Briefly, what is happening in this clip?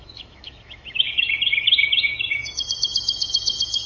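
Wild songbirds singing: a steady run of short high whistled phrases, chirps and trills, one after another with short gaps.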